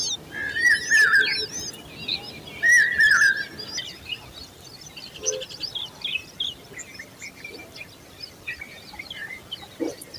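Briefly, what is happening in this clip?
Common babblers calling at the nest.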